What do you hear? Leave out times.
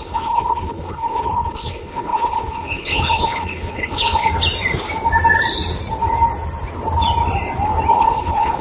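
Forest birds calling.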